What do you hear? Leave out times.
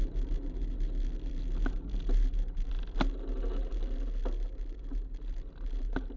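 Slow stop-and-go street traffic heard from a vehicle-mounted action camera: a steady low rumble and engine hum, with scattered short clicks and knocks throughout.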